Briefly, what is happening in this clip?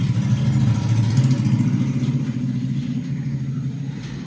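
A motor vehicle's engine rumbling steadily.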